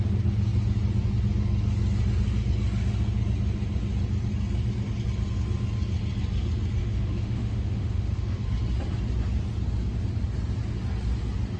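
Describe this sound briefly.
Freight train of refrigerated boxcars rolling past.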